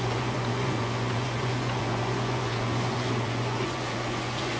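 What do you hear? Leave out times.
A steady low hum with an even hiss over it, at an unchanging level: the drone of a running fan or appliance.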